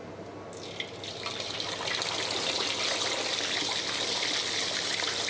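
Hot oil sizzling as a sea bass fillet goes into the deep fryer. The sizzle breaks out about half a second in and builds into a steady crackling hiss.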